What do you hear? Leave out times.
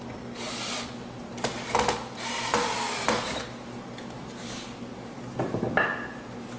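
Canvas being stretched by hand over a stretcher frame.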